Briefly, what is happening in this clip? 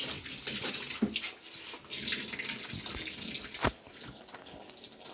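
Tap water running into a washtub while clothes are scrubbed and sloshed by hand in soapy water, with a few knocks.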